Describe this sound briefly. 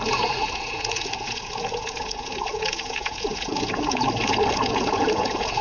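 Scuba diver's regulator underwater.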